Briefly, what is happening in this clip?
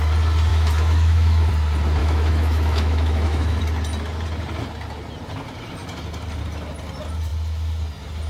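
Small bulldozer's diesel engine running under load while pushing sand.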